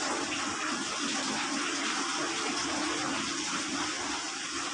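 Steady rushing noise, like running water, with no speech over it.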